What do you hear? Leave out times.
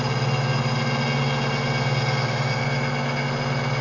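A lathe converted to a cam grinder is running steadily, with its tool post grinder grinding a practice cam blank for a scale model engine camshaft. The profile is copied from a master cam through a follower on the cross slide.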